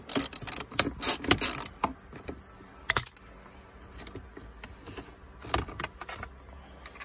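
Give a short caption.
Hand socket wrench on an extension clicking and metal tools and bolts clattering as the gear selector's mounting bolts are undone.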